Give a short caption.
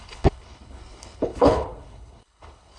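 A cast metal axe and a metal ingot being handled and set down on a wooden bench.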